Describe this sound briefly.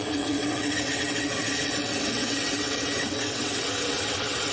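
Benchtop band saw running and cutting through birch plywood: a steady motor hum under the rasp of the blade in the wood. It gets louder while the blade is biting in.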